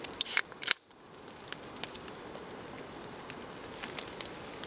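Small canister camp stove burning with a steady hiss while a sausage roasts over its flame, with scattered faint ticks. About half a second in come two short, loud hissing bursts, the loudest sound.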